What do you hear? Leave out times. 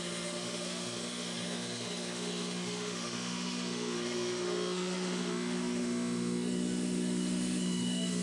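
Toyota Tercel four-cylinder engine idling steadily just after a cold start at −30 °C, having sat for three weeks.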